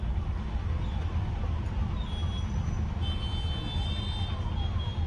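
Busy street traffic: a steady low rumble with a string of short falling chirps, two to three a second. A high steady tone joins about halfway through.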